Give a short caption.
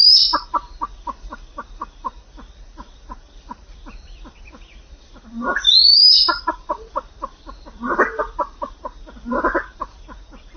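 Silver pheasant calling.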